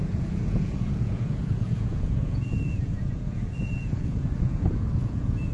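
Steady low diesel rumble of heavy machinery at work: a dump truck tipping its load and a hydraulic excavator running. A few short high chirps sound over it near the middle and end.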